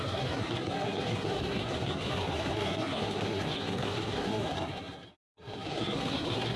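Ferrari 512 BB's straight-piped flat-twelve engine running steadily at low speed. The sound fades out and stops for a moment about five seconds in, then comes back.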